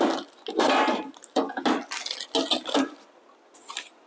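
Handling sounds as the espresso machine's stainless steel drip tray and its cover are put back in place: a handful of short clatters and scrapes of metal and loose parts being set down.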